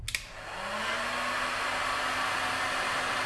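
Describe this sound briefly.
A couple of knocks.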